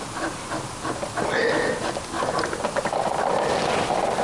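Light metallic clicks of a spanner working the bolt on a front brake caliper as it is undone. From about three seconds in, brake fluid runs out of the opened joint and patters into a metal drain tin below.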